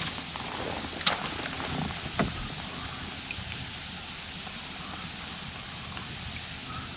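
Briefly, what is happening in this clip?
Steady, high-pitched insect chorus of a late-summer evening by a creek, quiet and unbroken.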